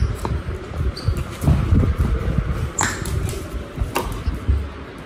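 A beagle playing tug-of-war with a rubber slipper held in a hand: scattered low thumps and rustling, with a few sharp clicks about three and four seconds in.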